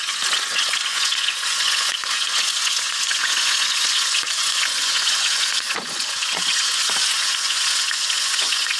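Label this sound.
frying pork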